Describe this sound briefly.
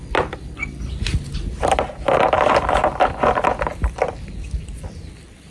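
Small plastic toy figures handled and set down on a hard tabletop: scattered sharp clicks and knocks, with several longer stretches of scraping noise.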